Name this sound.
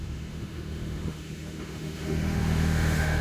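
ATV engine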